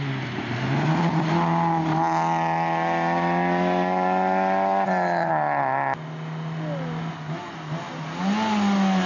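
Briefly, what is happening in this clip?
Rally car engines at full throttle, revving up and dropping back through gear changes as the cars approach.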